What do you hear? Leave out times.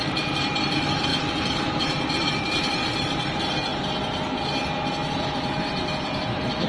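Industrial caramel popcorn production line running.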